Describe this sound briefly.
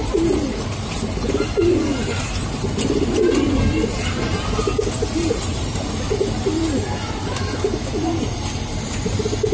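Domestic fancy pigeons cooing.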